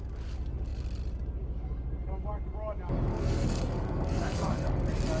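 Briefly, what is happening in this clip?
Wind on the microphone over a steady low rumble on a fishing boat.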